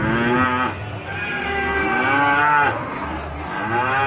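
Cattle mooing: three long moos in a row, each rising and then falling in pitch.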